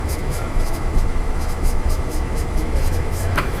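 A stylus writing on a tablet screen: faint, irregular small taps and scratches of pen strokes over a low steady hum.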